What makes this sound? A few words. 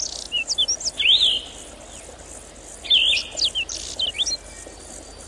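bird song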